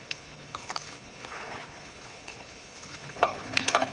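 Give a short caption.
Eating utensils clinking and tapping against dishes during a meal: a scattered series of short clicks.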